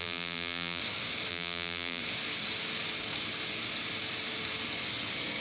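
Steady, even hiss of a pot of boiling water as cooked tapioca is lifted out with a slotted ladle and drained, with one faint clink just after the start.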